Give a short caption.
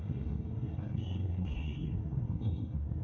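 Motorcycle engine running at low speed in slow street traffic: a steady low rumble.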